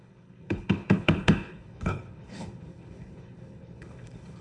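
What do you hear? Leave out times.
Kitchen cookware and utensils knocking and clinking as they are handled.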